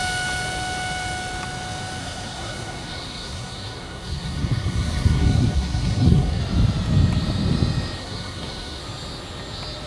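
The 1406 2600KV brushless motor and two-blade propeller of a small foam RC plane whine steadily in flight, fading as the plane flies away. A low rumbling noise swells between about three and a half and seven and a half seconds in.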